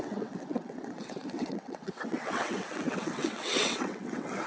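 Wind buffeting the microphone: an uneven rushing noise with a stronger gust about three and a half seconds in.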